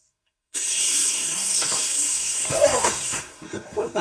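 Small toy RC helicopter's electric motor and rotor whirring steadily, starting suddenly about a second in and cutting out after about two and a half seconds. A short vocal exclamation rises over it near the end.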